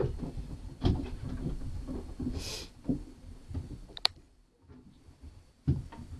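Soft rustling and light knocks of someone shifting about in a small closet and handling a phone held close, with a short hiss about two and a half seconds in and a single sharp click about four seconds in.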